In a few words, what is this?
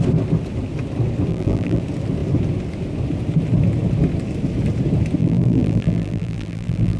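thunder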